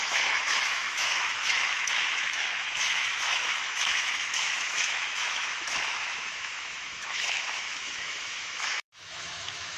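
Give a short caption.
Batter-coated cashews deep-frying in hot oil.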